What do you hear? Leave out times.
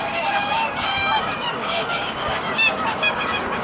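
A large flock of whooper swans calling, many calls overlapping without a break.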